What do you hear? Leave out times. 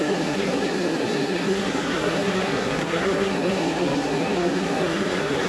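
ShopBot CNC router's spindle running as the bit cuts a profile through a wooden sheet, with the dust collection drawing through the dust shoe. It is a loud, steady hum of several tones.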